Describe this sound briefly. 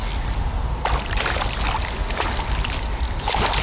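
A hooked crappie splashing and sloshing at the water surface several times as it is reeled in to the boat, over a steady low rumble.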